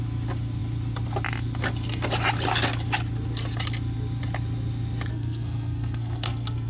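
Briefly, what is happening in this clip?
A landscaper's powered machine runs with a steady low drone throughout, while hands handling the plastic body and parts of an ARRMA Fire Team RC car make scattered clicks, taps and rattles.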